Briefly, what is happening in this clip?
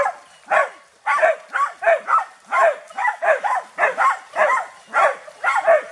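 Shetland sheepdog barking over and over, in quick runs of short barks with brief pauses between the runs.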